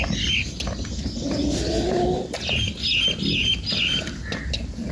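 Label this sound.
birds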